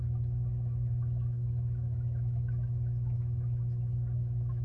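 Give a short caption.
Steady low hum of a 55-gallon aquarium's pump motor heard from inside the tank, with faint scattered crackles over it.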